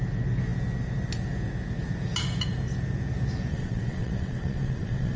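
Metal spoons clinking against a glass mixing bowl as macaroni salad is stirred, with two sharp clinks, the louder about two and a half seconds in. A steady low hum from the kitchen extractor hood runs underneath.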